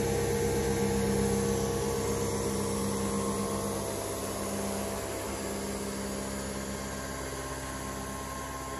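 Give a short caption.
Coffee machine's pump humming steadily while it dispenses coffee into a mug.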